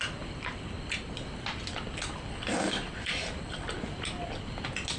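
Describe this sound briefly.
A person chewing food close to the microphone.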